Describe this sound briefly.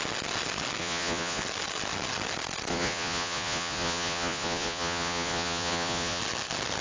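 MIG welding arc of a Multimig 265 welder running a bead on aluminium with aluminium wire at about 230–240 A: a steady, unbroken crackling hiss.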